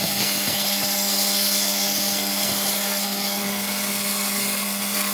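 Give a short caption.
Bandsaw running with a steady motor hum while its blade cuts a small wooden block into thin slices.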